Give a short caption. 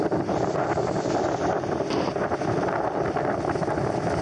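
Sea surf washing onto the beach, with wind buffeting the microphone in a steady rush.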